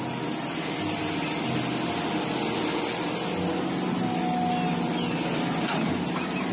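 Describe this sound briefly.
Diesel engines of an excavator and a dump truck running steadily as the excavator loads sand into the truck bed.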